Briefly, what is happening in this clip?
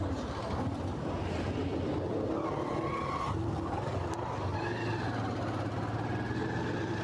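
Motorcycle engine running steadily while riding through city traffic, with road noise and the sound of cars close by.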